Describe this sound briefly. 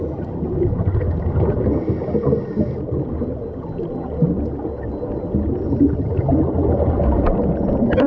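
Underwater scuba sound heard through a GoPro housing: muffled rumbling and gurgling of regulator breathing and exhaled bubbles.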